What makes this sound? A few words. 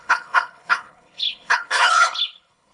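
clucking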